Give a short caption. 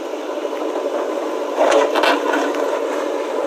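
JCB backhoe loader's diesel engine running steadily under load as its backhoe bucket digs into dry soil, with scattered knocks and clatters of earth and stones against the bucket.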